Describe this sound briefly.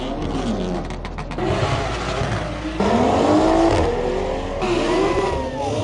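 Performance car engines revving and accelerating hard on a drag strip, their pitch climbing and falling.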